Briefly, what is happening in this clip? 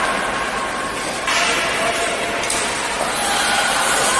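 Ice rink ambience in an echoing arena: a steady hiss of skate blades on the ice.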